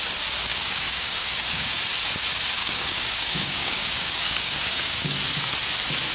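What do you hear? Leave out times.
Chopped carrots, sweet potatoes, broccoli and maple sausage links sizzling steadily on a hot gas flat-top griddle.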